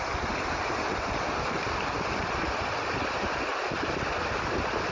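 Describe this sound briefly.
A shallow trout stream rushing over a rocky riffle: a steady, even rush of flowing water.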